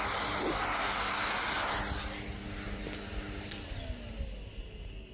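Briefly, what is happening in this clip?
Vacuum cleaner sucking up drilling dust through its nozzle with a loud hiss.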